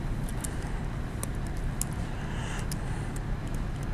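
A steady low room hum, with scattered light ticks and scratches of a stylus writing on a tablet screen.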